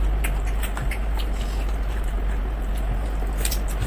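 Small clicks and smacks of people eating with their hands off a banana leaf: fingers working rice and handling shrimp, and chewing, with a brief cluster of sharper crackles near the end, over a low steady hum.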